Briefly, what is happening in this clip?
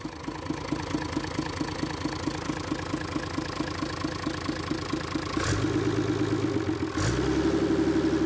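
Perkins 6.372 six-cylinder diesel engine test running.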